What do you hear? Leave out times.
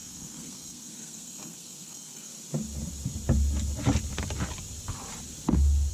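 Steady hiss.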